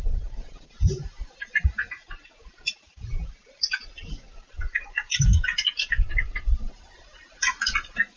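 Computer keyboard being typed on: keys clicking in short irregular runs with pauses between.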